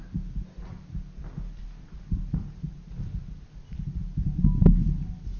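Dull low thumps and bumps picked up by the PA microphone over a steady low hum, irregular at roughly two a second, the heaviest about four and a half seconds in: handling noise as the next speaker reaches the microphone.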